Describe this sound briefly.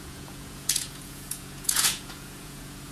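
A drinking glass and hands working dough balls on a parchment-lined baking tray: a handful of short, faint taps and paper crinkles, scattered irregularly.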